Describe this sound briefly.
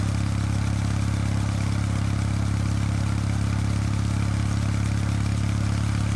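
Kawasaki W800 Street's air-cooled parallel-twin engine running through its stock exhaust while the bike rides along.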